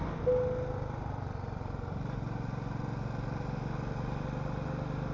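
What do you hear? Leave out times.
Motorcycle engine running steadily under way, with small shifts in pitch.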